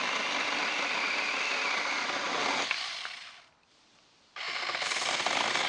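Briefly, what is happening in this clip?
Tingmengle 24-volt cordless mini chainsaw with a 6-inch bar running and cutting through a tree branch.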